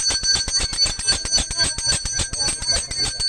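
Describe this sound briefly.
Street ice cream vendor's hand bell rung rapidly and continuously: a fast run of metallic strikes over a steady ringing tone, the call that the ice cream vendor is passing.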